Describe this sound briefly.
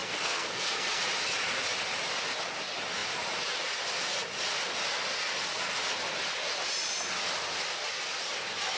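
A DB Class 232 'Ludmilla' diesel locomotive passing close by.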